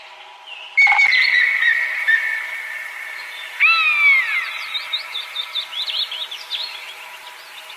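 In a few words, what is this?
bird calls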